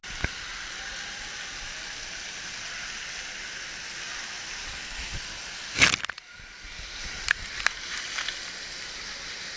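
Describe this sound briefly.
Water spraying and dripping onto a waterproof action-camera housing.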